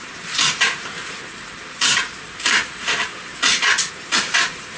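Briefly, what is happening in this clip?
Kitchen knife chopping fresh coriander on a wooden cutting board.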